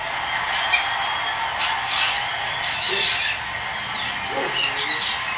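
Pet black bird giving a string of short, high squawks and chirps. The longest call comes about two and a half seconds in, and a quick cluster of calls comes near the end.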